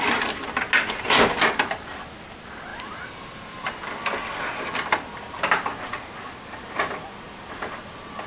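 VHS cassette pushed into the front loading slot of an Emerson EWV404 VCR: a few loud clunks between about a half and one and a half seconds in as the mechanism takes the tape, then scattered softer mechanical clicks and clunks as it loads.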